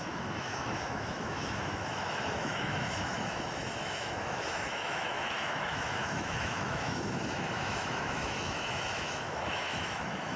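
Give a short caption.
Boeing 787-8 jet engines at taxi power: a steady whine over a rush of air as the airliner taxis.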